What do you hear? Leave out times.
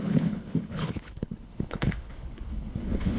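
Irregular thumps, clicks and scratches of a kitten clawing and scrambling up the fabric of an old mattress, mixed with close handling noise on the microphone.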